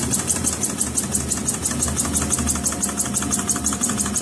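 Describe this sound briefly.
Homemade single-cylinder vertical steam engine running steadily, fed by a hose, its exhaust beating in a rapid, even rhythm over a constant hiss.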